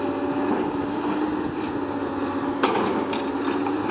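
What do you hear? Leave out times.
Komatsu PC220 hydraulic excavator running steadily under work, a constant engine hum with a hydraulic whine that wavers slightly in pitch as the arm moves. Occasional sharp knocks and cracks come from the bucket working through brush.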